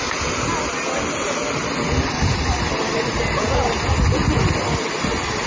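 Small waterfall pouring over rock ledges into a pool: a steady rush of falling water, with a few louder low rumbles near the middle.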